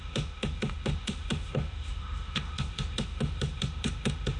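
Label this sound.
knocking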